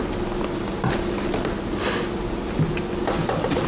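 Scattered knocks and light clicks of gear being handled on a countertop: a sharp knock at the start, another about a second in, then a few soft taps and a dull thump as a backpack is taken hold of.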